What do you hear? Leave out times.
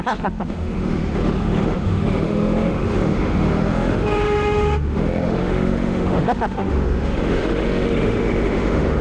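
Motor scooter engine running at riding speed, its pitch rising and falling with the throttle, over wind noise on an onboard camera.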